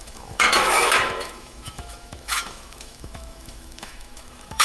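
Metal griddle spatulas scraping and knocking on the steel top of a Blackstone griddle, pushing diced peppers over the potatoes, with faint frying underneath. A longer scrape comes about a second in, a short one midway and a sharp, loud one just before the end.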